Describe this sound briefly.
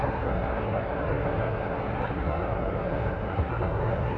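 Boeing 777-300ER's GE90 jet engines and airframe during the landing rollout after touchdown: a loud, steady rushing jet noise.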